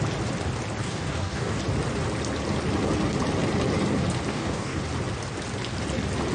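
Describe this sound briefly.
Steady rain falling.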